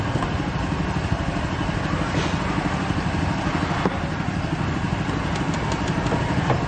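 A small engine idling steadily close by, with a few light clicks of a knife against a metal tray.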